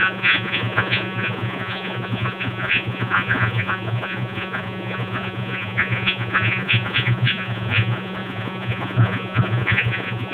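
Bombay kittens eating from bowls: faint, irregular small clicks and smacks of chewing and lapping, over a steady low hum.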